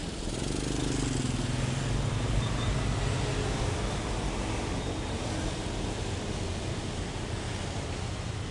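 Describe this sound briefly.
Road traffic.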